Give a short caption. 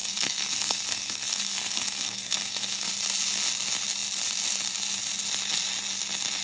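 Flux-core (gasless) wire-feed welding arc from a Hobart Handler 140, making a steady crackling hiss as a vertical-down bead is run.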